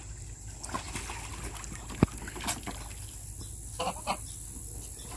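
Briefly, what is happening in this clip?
Domestic geese and ducks giving scattered short calls and clucks, with water splashing and dribbling in a plastic paddling pool as a goose bathes.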